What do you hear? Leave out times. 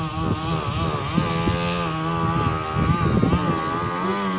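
Chainsaw running at high revs, its pitch stepping down and back up as it bogs and frees while cutting fallen branches, with a few sharp knocks.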